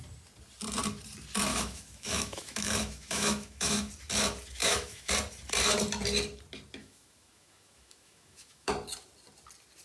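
Plastic bathtub drain strainer being unscrewed by hand, its threads rasping in a quick run of short twisting strokes, about two a second. Then it stops, and there is a single sharp click later on.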